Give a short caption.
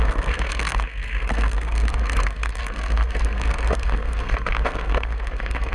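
Cyclocross bike riding fast over bumpy grass and dirt, its frame and drivetrain rattling continuously, with a steady low rumble of wind buffeting the handlebar-mounted camera's microphone.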